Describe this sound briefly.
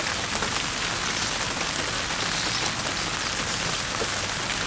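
Steady rain falling, an even hiss with a few faint scattered ticks.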